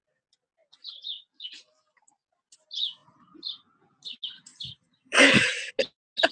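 Small birds chirping in short, repeated calls. About five seconds in comes a loud, short noisy burst, followed by a few sharp clicks.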